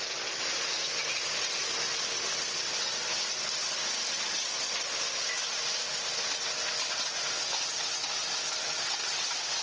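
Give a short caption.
Tractor engine running steadily under load while pulling a chisel plough through stony soil, under a constant loud hiss.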